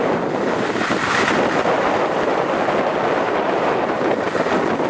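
Wind rushing over the microphone while skiing downhill, mixed with the hiss of skis sliding on groomed snow.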